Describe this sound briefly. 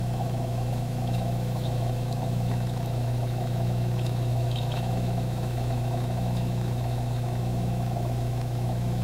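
Steady low hum of running aquarium equipment, with a few faint ticks here and there.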